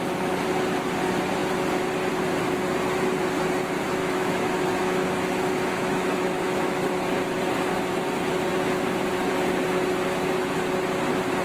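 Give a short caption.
Onan 70 kW standby generator with an LP-fuelled International Harvester V549 V8 engine starting from the panel switch.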